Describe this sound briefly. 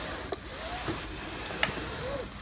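A steam iron sliding back and forth over dark trouser fabric on an ironing board: a soft, steady rubbing hiss, with a few faint rising-and-falling squeaks and light clicks.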